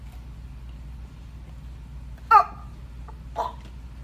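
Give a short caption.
A child's short wordless vocal sounds over a steady low room hum.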